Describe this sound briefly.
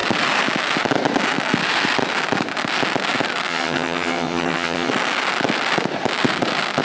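Testosteron firework cake (battery) firing: a dense, unbroken stream of rapid shots and crackling bangs.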